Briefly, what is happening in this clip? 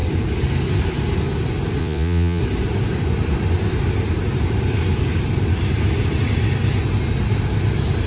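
Diesel freight train locomotives running with a steady low rumble that grows slowly louder.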